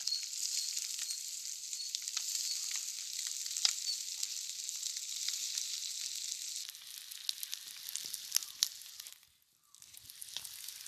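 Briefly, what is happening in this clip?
Masala-coated eggs sizzling in oil on a flat metal griddle over a wood fire: a steady frying hiss dotted with many small crackles and pops.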